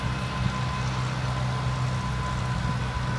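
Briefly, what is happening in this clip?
Farmall Cub tractor's small four-cylinder flathead engine running steadily under load as it pulls a plow.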